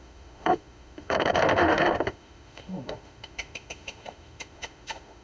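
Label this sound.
chicken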